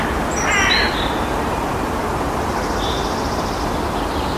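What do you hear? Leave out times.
Outdoor ambience: several birds calling and chirping over a steady background noise.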